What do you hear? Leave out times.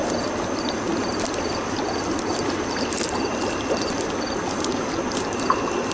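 Steady flowing, trickling water with occasional small drips or plinks, over faint high chirps that repeat evenly.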